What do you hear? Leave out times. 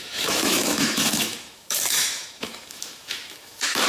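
Brown packing tape being picked at and peeled off a cardboard box, with the cardboard rustling and scraping under the hands.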